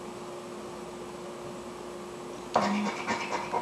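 A scratch-off lottery ticket's coating being scraped with a handheld scraper, a short spell of scratching near the end, over a low steady hum.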